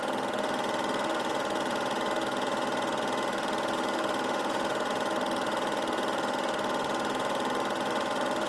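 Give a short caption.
Film projector running: a steady mechanical hum and whirr with several fixed tones, unchanging throughout.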